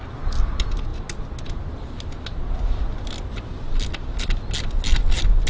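Hand ratchet clicking as it backs out the T30 Torx bolts holding the ignition cassette: a few scattered clicks, then a quick run of about four to five clicks a second over the last few seconds. Wind rumbles on the microphone underneath.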